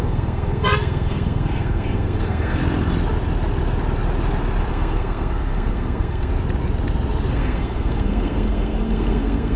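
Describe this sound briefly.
Motorcycle riding at road speed: steady wind noise on the microphone over the running engine, with passing traffic.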